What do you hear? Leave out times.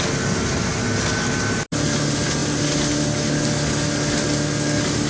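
Four Winns 268 motor cruiser running at speed: a steady engine drone over rushing water and wind.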